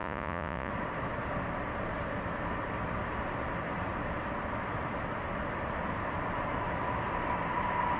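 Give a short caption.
Interior running sound of a Sapporo Municipal Subway 9000-series train on the rubber-tyred Tōhō Line, travelling through the tunnel between stations.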